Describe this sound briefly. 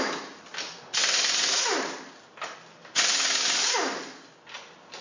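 Pneumatic impact wrench spinning lug nuts off a car wheel.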